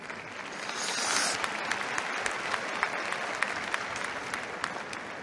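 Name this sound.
crowd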